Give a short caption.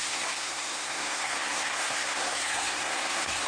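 Mustard seeds crackling in hot mustard oil in a nonstick kadhai.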